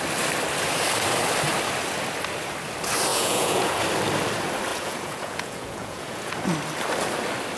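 Humpback whale surfacing and blowing: one loud rushing exhalation about two and a half seconds in, lasting under a second, over the steady wash of sea water.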